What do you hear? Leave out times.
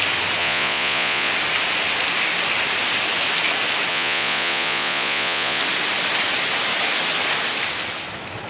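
Rain falling steadily on leaves, an even hiss.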